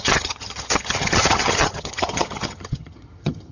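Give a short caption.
Foil trading card pack wrappers being torn open and crinkled by hand, in about five separate spells of crackling.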